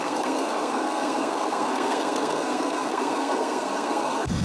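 Julienned carrots stir-frying in oil in a wok: a steady frying hiss, with the spatula clicking against the pan a few times.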